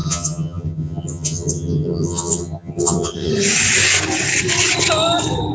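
A parakeet crunching food in its beak: irregular small clicks and crunches, with a brief rustling hiss about three and a half seconds in and a short faint whistle-like note soon after.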